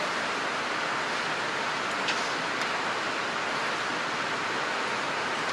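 Steady hiss of background noise on the sound-reinforcement microphone during a pause in speech, with one faint tick about two seconds in.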